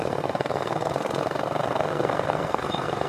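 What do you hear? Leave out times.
Small motorbikes riding past one after another in a procession, their engines running in a steady blended buzz.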